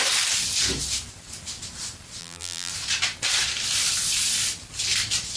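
Large paper sewing pattern rustling and crinkling as hands slide and smooth it flat over felt, in several short bursts, the loudest right at the start.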